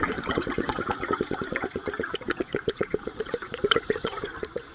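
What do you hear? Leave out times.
Scuba diver breathing through a regulator underwater.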